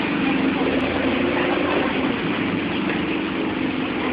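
A bus engine running steadily, a constant hum with a level pitch.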